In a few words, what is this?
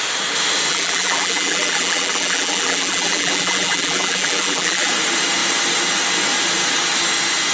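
air pump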